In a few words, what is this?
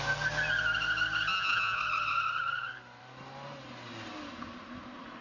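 car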